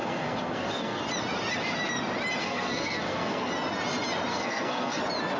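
Gulls calling: a run of short, high cries in quick succession starting about half a second in, over a steady rumble of a train crossing the bridge and city traffic.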